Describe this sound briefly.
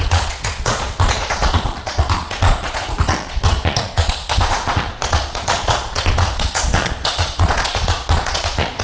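Tap shoes striking a wooden floor in an unaccompanied, improvised tap dance: a dense, fast stream of taps and heavier heel drops with a few brief pauses.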